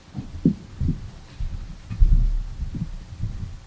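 Footsteps on a wooden floor: low, dull steps a few per second, with one heavier, deeper thump about two seconds in.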